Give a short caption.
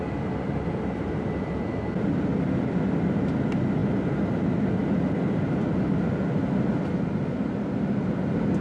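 Steady engine and road noise of a commuter express bus heard inside the passenger cabin as it drives through a tunnel.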